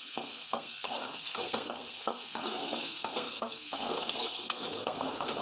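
Chopped onions sizzling as they fry in hot oil in a metal kadai, freshly added to a tempering of browned chana dal and urad dal. A perforated metal ladle stirs them, scraping and clicking against the pan a few times a second.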